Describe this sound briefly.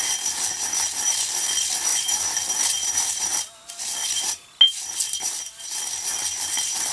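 Stone pestle grinding crushed eggshells, salt and herbs round a stone mortar.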